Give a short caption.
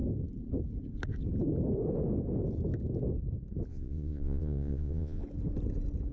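Strong wind buffeting the microphone: a loud, continuous low rumble, broken by scattered short clicks and knocks.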